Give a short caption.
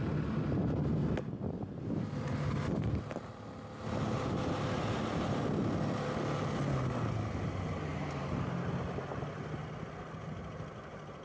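Motorcycle engine running on the move, with wind and road noise.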